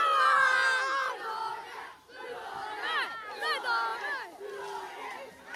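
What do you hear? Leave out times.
A group of young boys shouting and chanting at close range, several high voices yelling over one another.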